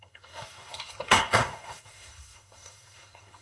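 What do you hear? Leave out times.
Kitchen clatter of a dish or utensil knocking against a bowl.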